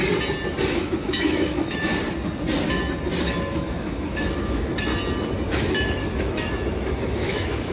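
Steam train passing close by: a steady rumble with regular clacking of wheels over rail joints, about two a second, that spaces out after the middle.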